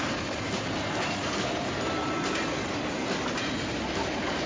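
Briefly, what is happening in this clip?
Train running on rails: a steady, loud rumble and clatter of wheels.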